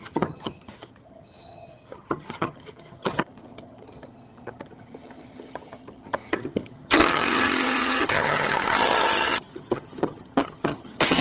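Clicks and knocks of plastic air-intake parts being handled and fitted: the airbox and its filter element. About seven seconds in, a loud steady noise runs for about two and a half seconds, and another loud stretch starts near the end.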